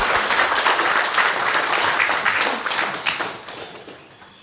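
Audience applauding, thinning out and fading away about four seconds in.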